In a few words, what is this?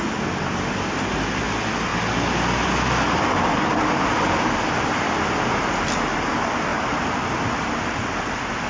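traffic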